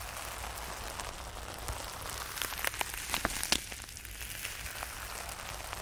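Fingers working close over the microphones, a soft ASMR trigger: a steady, rain-like crackling hiss with scattered sharp clicks, a few more of them together a little past the middle.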